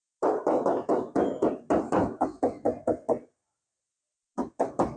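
Knuckles knocking on the sheet-metal body panels of a 1997 Daihatsu Espass van: a fast run of knocks, about four a second, for some three seconds, then after a pause a few more knocks near the end.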